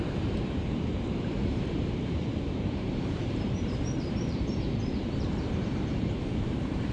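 Steady low rush of river water churning below a dam, mixed with wind buffeting the microphone.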